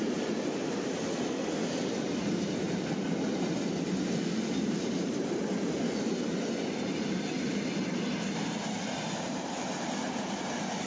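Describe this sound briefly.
Long freight train passing at speed behind a diesel locomotive.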